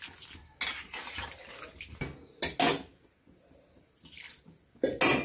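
Metal spoon scraping and knocking against a metal kadhai while stirring curry, with a couple of louder knocks midway. Near the end a metal lid is set on the pan with a loud clatter.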